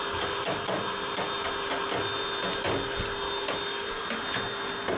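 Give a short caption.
A vacuum cleaner runs steadily, cleaning lint out of a tumble dryer's door and drum.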